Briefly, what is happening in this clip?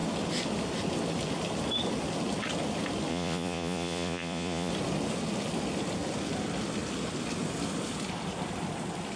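Heavy rain pouring down steadily onto grass and pavement, with a few sharp drip taps here and there.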